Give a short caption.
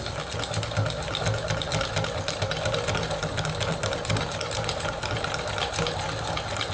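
Wire balloon whisk beating soft butter, sugar and egg in a glass bowl, its wires ticking quickly and evenly against the glass. The egg is being worked into the butter until fully combined, for an almond cream filling.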